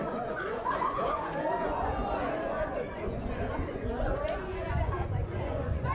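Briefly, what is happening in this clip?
Several people talking at once in overlapping, unamplified chatter.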